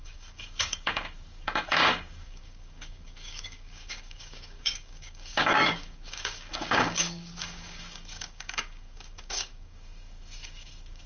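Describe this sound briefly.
Rusty sheet-metal parts of an old filmoscope's film-strip mechanism being handled and taken apart: scattered clinks, taps and scrapes of metal, with rubbing in between.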